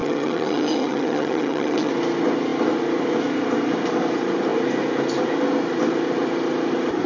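Steady low machine hum with a few faint, sharp clicks scattered through it.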